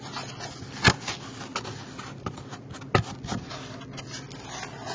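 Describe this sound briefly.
A plastic scoop scraping and pressing homemade kinetic sand (sand, cornstarch and oil) around the corners of a plastic tub.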